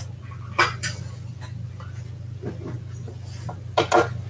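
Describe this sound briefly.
A hatching chick pecking at its shell from inside a pipped egg.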